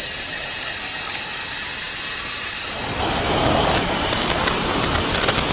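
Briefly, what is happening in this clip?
Vertical bandsaw running with a steady high hiss.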